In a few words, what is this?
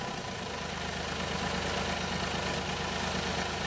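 trencher engine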